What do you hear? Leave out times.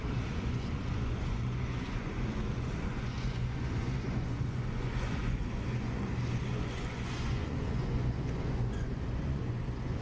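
Heavy machinery running at a steady, even drone with a low hum and a hiss over it, with a few faint knocks now and then.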